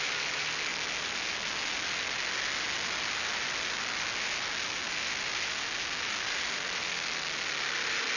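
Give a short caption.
Suzuki TL1000S's 90° V-twin engine running at speed on track, its pitch rising and falling several times with the throttle. Heavy wind rush over the bike-mounted microphone.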